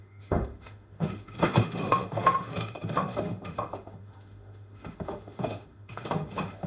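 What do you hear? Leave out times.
Frozen corn-on-the-cob pieces knocking and clattering against a glass dish as they are turned over by hand to coat them in seasoning.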